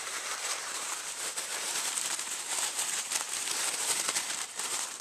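Tissue paper and wrappings crinkling and rustling steadily as they are handled and searched through.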